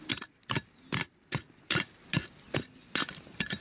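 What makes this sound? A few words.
digging tool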